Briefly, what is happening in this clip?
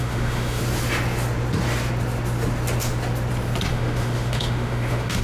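2022 Topps Formula 1 trading cards being handled and flipped through one at a time from a freshly opened pack: light, scattered clicks and slides of card stock. A steady low hum runs underneath.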